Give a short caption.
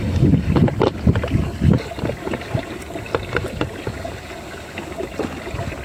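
Small waves lapping and slapping against a boat's hull, with wind buffeting the microphone.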